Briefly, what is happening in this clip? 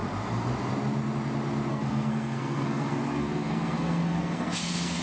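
A train's diesel engine running.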